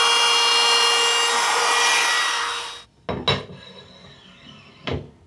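Trim router running at speed, cutting a miter slot in a plastic tabletop, a steady high whine that stops about two and a half seconds in. After it, a few sharp knocks and faint rubbing as a metal bar is fitted into the slot.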